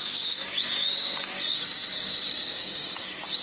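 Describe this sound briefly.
F69 toy quadcopter's small motors and propellers whining in flight, a high pitch that wavers up and down as the throttle changes.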